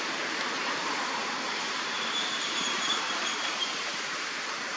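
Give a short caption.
Steady rushing noise with no clear rhythm.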